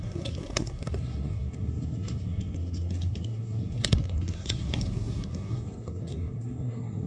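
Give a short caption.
Cats eating dry kibble: crunching and chewing, with scattered sharp crunches over a steady low background rumble.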